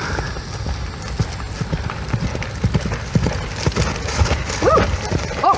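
Hoofbeats of a ridden horse on grass and dirt: a quick, irregular run of soft thuds that grows louder as the horse comes nearer. A brief voice is heard near the end.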